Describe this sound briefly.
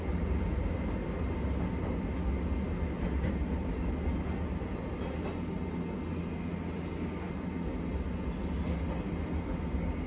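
Hankai Tramway streetcar running along its line, heard from inside the car: a steady low rumble with faint steady tones above it.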